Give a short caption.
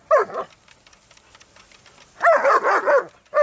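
German shepherds barking in short bursts, several barks at a time.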